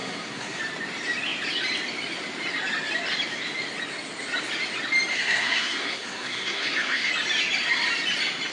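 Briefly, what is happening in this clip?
A chorus of wild birds calling over a steady background hiss.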